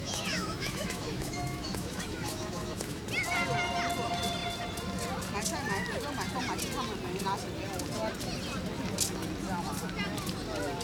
仁愛公園, Yonghe Dist., New Taipei City - in the Park
Children, In Park
Sony Hi-MD MZ-RH1 +Sony ECM-MS907
New Taipei City, Taiwan, 30 June 2011